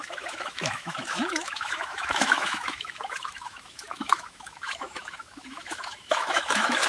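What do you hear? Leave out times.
Muddy water sloshing and splashing as hands grope and stir through a shallow pool, coming in irregular surges with small wet crackles.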